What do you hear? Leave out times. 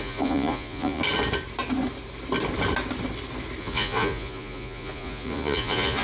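Turnip chunks being scraped with a spoon out of a steel bowl and dropped into hot oil and fried masala in an aluminium pressure cooker: irregular clinks of the spoon on the bowl and soft thuds as the pieces land, over a sizzle from the pot.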